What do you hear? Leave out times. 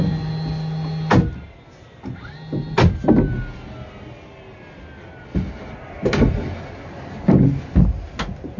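Cordless drill driving screws through wooden purlins into the roof trusses.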